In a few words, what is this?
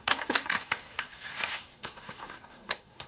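paper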